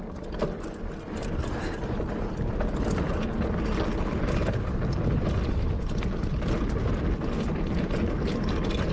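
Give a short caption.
Mountain bike rolling over bare rock, with tyre noise, rattling and clicking from the bike and a rumble of wind on the camera microphone.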